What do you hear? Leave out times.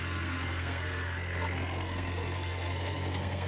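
Caterpillar E70B hydraulic excavator's diesel engine running with a steady low drone while the machine works its arm and tracks through pond mud.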